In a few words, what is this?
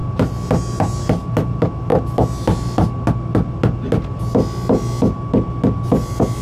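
hammer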